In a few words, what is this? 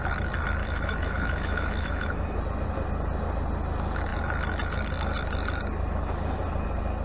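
fishing reel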